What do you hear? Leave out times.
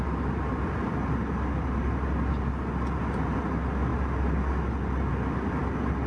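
Steady cabin noise of an Airbus A320 airliner in cruise: a deep rumble under a constant rush of air.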